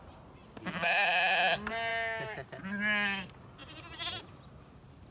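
Sheep bleating, about five bleats in quick succession; the loudest and longest is a wavering bleat about half a second in.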